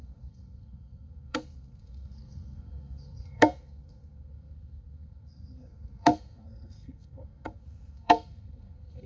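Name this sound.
machete chopping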